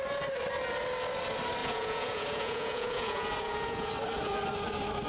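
A pack of racing motorcycles running at high revs on the track, several engine notes sounding together and falling slightly in pitch as the bikes go by.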